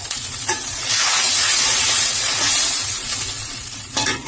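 Boiling water with oil and spices in a steel kadai being stirred as turmeric and salt go in. It hisses and bubbles, swelling loud about a second in and slowly fading. A utensil knocks against the steel once near the start and once near the end.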